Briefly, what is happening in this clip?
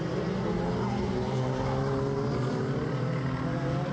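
BriSCA F2 stock cars racing round the bend of a short oval, several engines running hard together, rising and falling in pitch as the cars pass close by and accelerate out of the turn.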